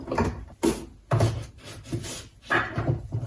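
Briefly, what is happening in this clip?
Spice and baking containers being set down and shifted on a wooden cabinet shelf: a string of short knocks and clatters.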